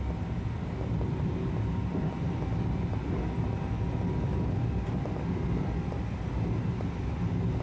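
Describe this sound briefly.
Keio 8000 series electric train running at speed: its Hitachi GTO-VVVF inverter and traction motors give steady high tones over the rumble of the wheels on the rails.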